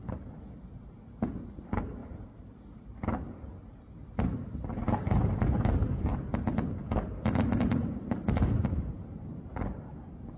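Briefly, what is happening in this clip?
Aerial fireworks shells bursting.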